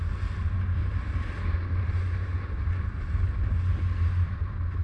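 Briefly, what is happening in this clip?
Motorboat running at speed.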